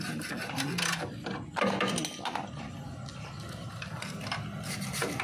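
Socket ratchet wrench clicking in short runs as it turns a bolt on a generator's radiator guard frame, with a sharp metallic knock about one and a half seconds in.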